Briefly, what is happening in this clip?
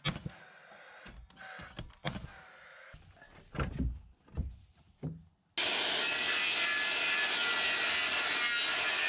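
Power tools at work on wood.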